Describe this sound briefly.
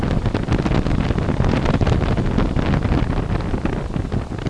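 Wind buffeting the microphone of a camera on a moving motorcycle, a loud steady rush with crackling gusts and the bike's running noise underneath.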